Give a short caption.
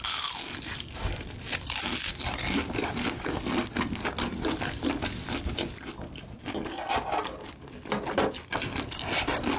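Close-miked eating: steady chewing with crisp crunching bites of fried Korean snacks such as gimmari and soft tteokbokki rice cakes, with several louder bites or slurps at intervals.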